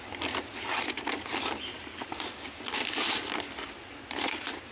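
A small trowel and hands scraping and rustling a dry rice-husk potting mix in black plastic polybags while a rooted cutting is planted. Short irregular scrapes, with two sharper ones about four and a half seconds in.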